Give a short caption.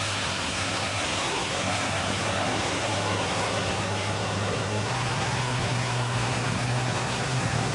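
Vehicles wading through street floodwater: a steady rush of water over a low, even engine idle hum. The sound shifts abruptly a few times where the footage is cut.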